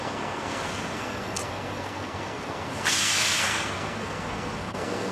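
Street traffic: a steady rumble of vehicle engines, with a loud hiss lasting under a second about two and a half seconds in.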